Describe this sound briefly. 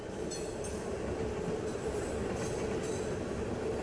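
Freight train of covered hoppers and tank cars rolling steadily past a grade crossing: a continuous rumble of steel wheels on the rails, with short high-pitched wheel squeals and clicks here and there, heard from inside a waiting car.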